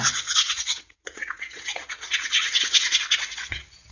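Toothbrush scrubbing against teeth in quick, uneven strokes, with a brief pause about a second in.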